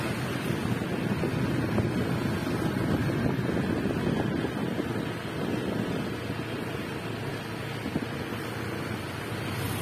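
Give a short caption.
Wind buffeting the microphone over the steady running of a motor scooter riding along a street.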